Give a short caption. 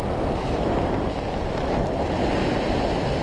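Air rushing over the camera's microphone during a skydive descent: a loud, steady wind rumble.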